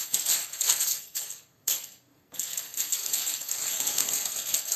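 Aluminium foil crinkling and rustling in uneven bursts as it is folded by hand into a parcel, with a short pause about two seconds in.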